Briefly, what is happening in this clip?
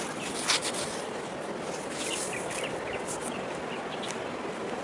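Small birds chirping in short, frequent notes over a steady, low background hum of distant harbour and city noise.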